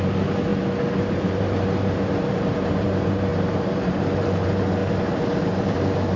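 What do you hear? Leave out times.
Kubota DC-70 combine harvester running steadily, its engine and threshing machinery making a loud continuous mechanical noise.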